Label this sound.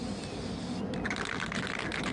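spray paint can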